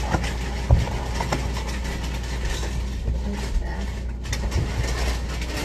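A few light knocks and clatter of kitchen things on a countertop, the clearest about half a second in, over a low steady room hum.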